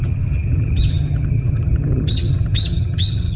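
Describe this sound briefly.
A bird calling.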